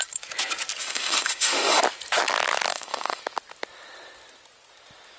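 A hatchet chipping and scraping ice out of a frozen-over ice-fishing hole: a few sharp clinks at first, then crunching and scraping of broken ice for about three seconds.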